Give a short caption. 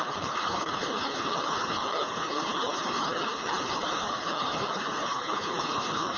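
Fast-flowing brown floodwater rushing steadily: a loud, even roar of a river in spate with churning waves.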